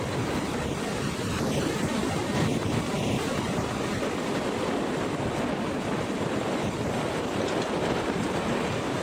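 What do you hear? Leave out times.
Hydraulic log grapple crane at work, swinging its grapple over a load of pulpwood logs: a steady, dense machine noise with no distinct knocks.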